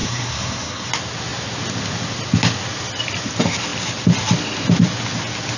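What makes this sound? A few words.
awl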